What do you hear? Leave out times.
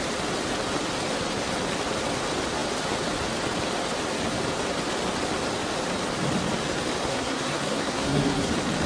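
Steady rain with several low rolls of thunder.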